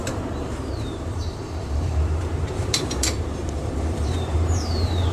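A wrench clicking a few times against the brake caliper's guide-pin bolt as it is tightened, over a steady low hum. A bird chirps twice, short falling notes.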